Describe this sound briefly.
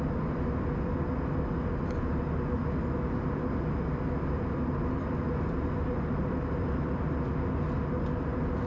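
Steady cabin noise inside an Airbus A319 in flight: the jet engines and rushing air, with a steady hum running through it.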